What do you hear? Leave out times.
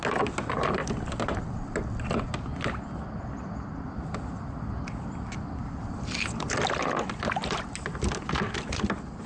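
Hands handling a crappie and unhooking it in a kayak: irregular clicks and rattles of hook, tackle and the kayak's fittings in two clusters.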